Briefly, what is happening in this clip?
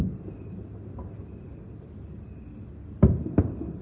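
Aerial fireworks bursting far off across a city: about eight or nine irregular bangs.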